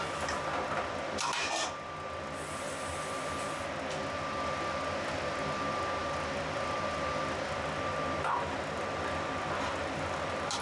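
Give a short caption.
Steady hiss of a restaurant kitchen's gas range and exhaust hood, with metal tongs clanking against a sauté pan of cauliflower.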